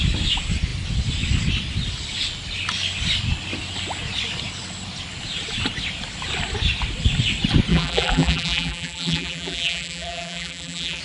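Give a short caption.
Many birds chirping continuously, with a few short separate calls.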